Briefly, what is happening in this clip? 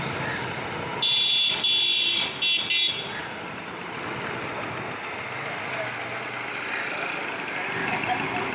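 Street traffic noise with a vehicle horn honking in four short blasts.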